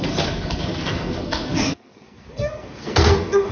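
Low room noise with faint voice sounds, cut by a moment of dead silence about one and a half seconds in, then a few short thumps near the end.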